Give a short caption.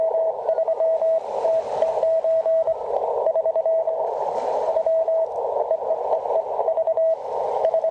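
Morse code (CW) signal heard through a Yaesu FT-817 HF transceiver on the 30-metre band: a keyed tone of steady pitch in dots and dashes over band hiss narrowed by the CW filter.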